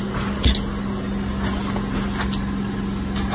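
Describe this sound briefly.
Sheet-metal counter flashing being handled and cut: scattered sharp metallic knocks.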